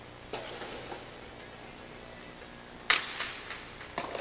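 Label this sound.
jai alai ball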